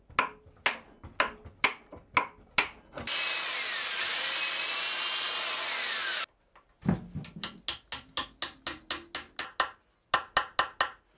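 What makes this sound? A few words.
mallet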